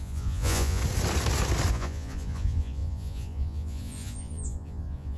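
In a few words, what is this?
paper bag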